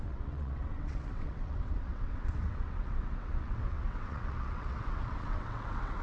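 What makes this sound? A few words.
road traffic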